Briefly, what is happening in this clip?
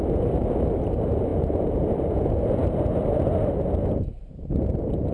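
Wind buffeting a GoPro's microphone.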